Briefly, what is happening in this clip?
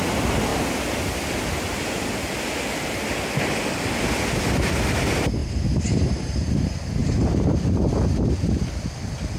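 Sea waves breaking and washing up the shore, with wind buffeting the microphone in gusts.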